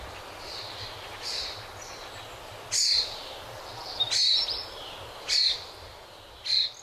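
A bird calling outdoors, giving four loud, short, high calls about a second apart after a couple of softer ones, over a faint background hiss.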